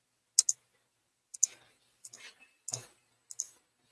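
A handful of short, sharp clicks at irregular intervals, some in quick pairs, over a faint steady low hum.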